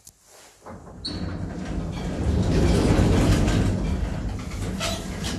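Shcherbinka (ShchLZ) passenger lift car moving in its shaft: a low rumble that builds over about two seconds after a quiet start and then holds steady as the car travels.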